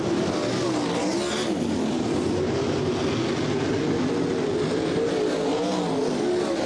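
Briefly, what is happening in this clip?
A pack of winged sprint cars racing on a dirt oval, several engines at once, their pitch rising and falling as they lap the track.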